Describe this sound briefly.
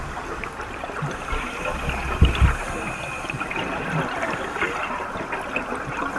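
Underwater recording of a scuba diver's exhaled bubbles from the regulator: a steady bubbling and gurgling.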